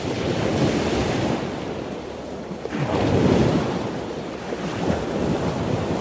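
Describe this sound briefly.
Sea water rushing and splashing past a sailing yacht's hull under sail, with wind buffeting the microphone.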